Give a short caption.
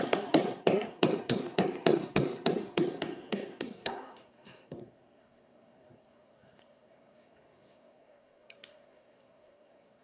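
Small hammer tapping a pin punch to drive pins out of a Smith & Wesson M&P pistol frame.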